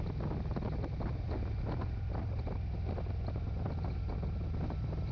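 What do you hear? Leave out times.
Heavy wind rushing over the microphone at road speed.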